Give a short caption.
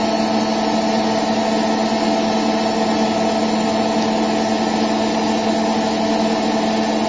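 Steady, unchanging hum of a small motor, with several fixed pitches.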